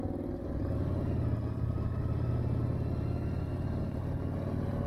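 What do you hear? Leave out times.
Cruiser motorcycle engine running while riding.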